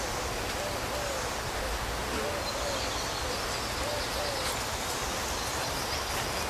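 Soft, low hooting calls of a bird, repeated about once a second, over a faint outdoor hiss.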